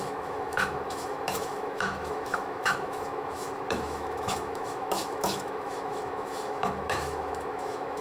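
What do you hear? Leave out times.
Wooden spatula scraping and tapping on a non-stick frying pan as cooked rice is stir-fried.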